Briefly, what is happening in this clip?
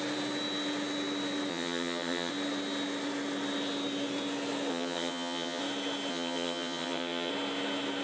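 BAC Strikemaster's Rolls-Royce Viper turbojet running at taxi power, heard from the cockpit: a steady rushing noise with a high turbine whine and a lower hum that shift slightly in pitch.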